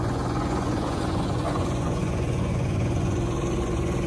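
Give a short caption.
Hand tractor's engine running steadily as it tows a loaded passenger trailer along a dirt farm road.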